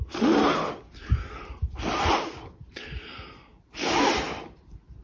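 A person blowing hard through pursed lips onto wet acrylic pour paint to push it across the surface, the Dutch pour blow-out done by mouth instead of with a hair dryer. Three long puffs of breath, about two seconds apart.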